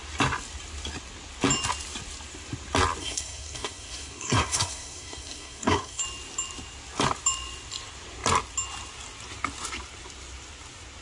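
Wood being chopped: about eight sharp strokes, roughly one every second and a bit, which stop about eight and a half seconds in.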